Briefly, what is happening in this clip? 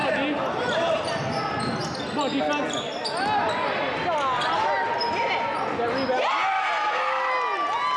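Basketball being dribbled and bounced on a hardwood gym floor during play, under a steady din of players' and spectators' voices, echoing in the gym.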